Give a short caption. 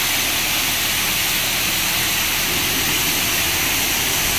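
Touchless car wash spray arm blasting a car with high-pressure water.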